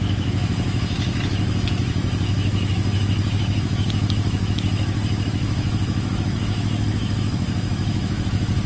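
An engine running steadily: a low, even hum with a fast flutter that does not change.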